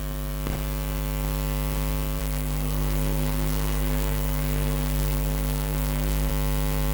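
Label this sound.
mains hum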